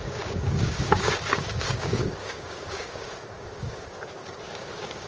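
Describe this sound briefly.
Handling noise of a rifle, its sling and cold-weather clothing.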